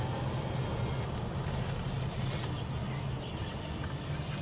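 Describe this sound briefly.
Car engine and road noise heard inside the cabin while driving, a steady low rumble.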